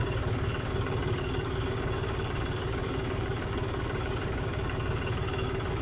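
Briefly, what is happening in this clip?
John Deere 5039D tractor's three-cylinder diesel engine idling steadily.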